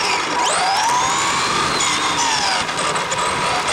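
RC car's motor and drivetrain whining close up as it drives, the pitch rising and falling as it speeds up and slows, over a steady rush of tyre and gear noise.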